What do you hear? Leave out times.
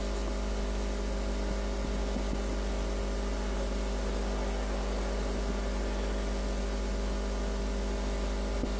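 Steady electrical mains hum from the sound system, with a few faint short knocks.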